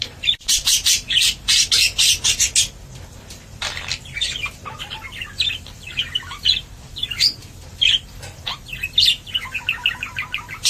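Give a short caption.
Budgerigar warbling and chattering, a run of soft twittering notes and clicks.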